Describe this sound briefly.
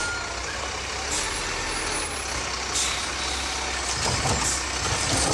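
Diesel garbage truck running.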